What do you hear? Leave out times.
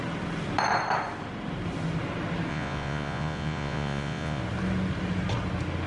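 A spatula knocking against a metal cooking pot as jaggery is scraped off it into simmering milk.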